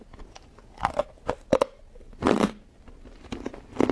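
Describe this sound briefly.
Close-up crunching and chewing of hard ice chunks coated in matcha powder, a rapid, uneven run of crisp cracks as the ice is bitten and broken between the teeth.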